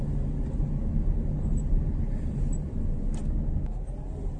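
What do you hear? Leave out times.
Engine and road noise of a vehicle driving slowly through town, heard from inside the cabin: a steady low rumble.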